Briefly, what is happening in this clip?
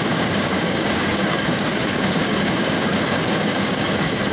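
Motorised railway track car (jigger) travelling along the rails, heard from on board: its engine runs steadily, mixed with the running noise of the car on the track, loud and unchanging throughout.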